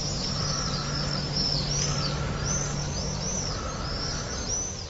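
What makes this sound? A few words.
birds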